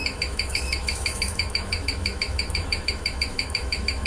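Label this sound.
watch movement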